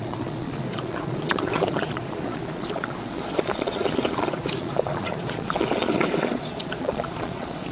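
Makgeolli being drunk from a glass: soft sloshing and swallowing, with scattered small clicks of glass and handling.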